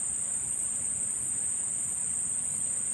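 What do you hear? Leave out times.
Steady high-pitched insect chorus, unbroken and even in level.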